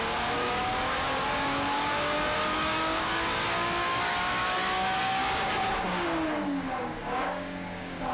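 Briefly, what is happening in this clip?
Nissan 370Z's 3.7-litre V6 revving hard under full throttle in a power run on the dyno.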